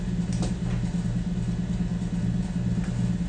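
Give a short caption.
A steady low hum, with a few light clicks and knocks from things being handled.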